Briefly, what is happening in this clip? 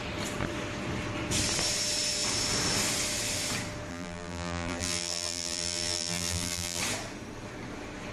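Pneumatic aerosol filling machine cycling.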